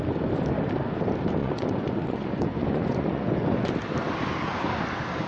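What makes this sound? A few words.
wind noise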